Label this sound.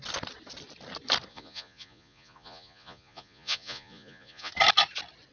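birds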